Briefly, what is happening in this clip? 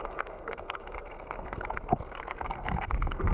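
Muffled underwater water noise through a submerged GoPro's housing: water gurgling and sloshing in uneven swells, with a few deep low surges.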